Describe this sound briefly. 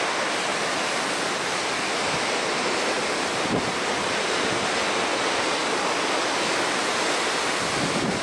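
Ocean surf breaking on a beach: a steady rush of waves, with a few brief low bumps of wind on the microphone.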